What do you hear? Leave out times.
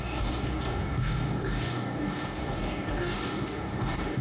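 Silicone spatula stirring and tossing stir-fried cabbage, luffa and egg in a non-stick wok, with soft scrapes and a faint sizzle.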